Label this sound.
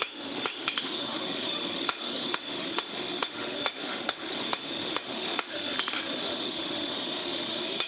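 hammer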